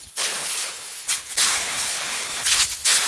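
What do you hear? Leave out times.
Dry fallen leaves rustling and crashing as a dog bounds into leaf piles, in several bursts across short cut-together clips.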